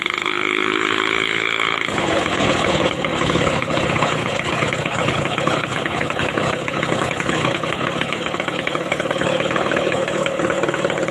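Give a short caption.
Yamaha RX-King two-stroke single-cylinder motorcycle engine running hard under way.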